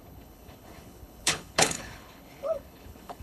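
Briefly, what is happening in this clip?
Sharp knocks and clacks from an antenna mast pole being handled and pushed up into pine branches.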